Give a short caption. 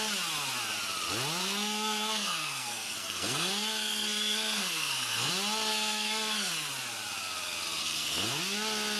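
Stihl MS 251 C two-stroke chainsaw limbing small branches.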